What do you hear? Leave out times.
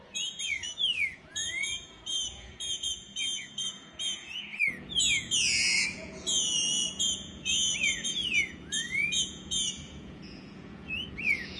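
Female green-winged saltator (trinca-ferro) calling to solicit mating: short rising whistles over and over, mixed with quick runs of high chirping notes.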